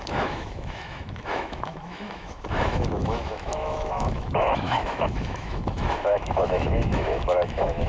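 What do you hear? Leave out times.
Hurried footsteps on concrete and loose gravel with clattering gear and handling rumble on a body-worn camera, a run of sharp clicks and knocks, with a few short indistinct voices.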